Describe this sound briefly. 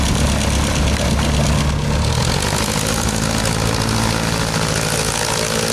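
Propeller engine of a small flying boat running steadily as it taxis on the water.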